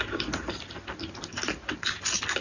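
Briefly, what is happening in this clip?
Close-miked chewing and biting as a person eats gulai tunjang, a beef tendon curry, with rice, petai and sambal. The eating makes a dense run of short, irregular mouth clicks and crunches.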